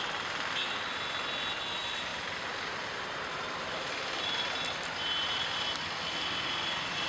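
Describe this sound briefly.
Busy intersection traffic: a steady din of car and auto-rickshaw engines and tyres, with short vehicle horn toots sounding again and again.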